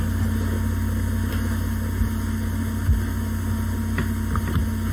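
Steady low background hum, broken by three short low thumps about three, five and a little after five seconds in; the last thump is the loudest.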